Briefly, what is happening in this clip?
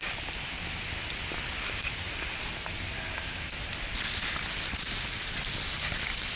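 Small wood fire crackling, with scattered sharp pops over a steady sizzling hiss, as freshwater mussels roast in their shells on a rack above the flames.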